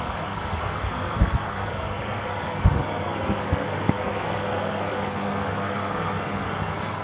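Bosch BGS21X320 bagless cyclonic canister vacuum cleaner running steadily with a constant whine, with a few short low thumps between about one and a half and four seconds in.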